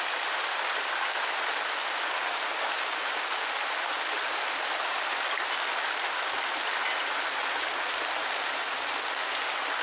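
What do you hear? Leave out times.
Steady rain falling, an even hiss with scattered ticks of individual drops and a few louder single drops.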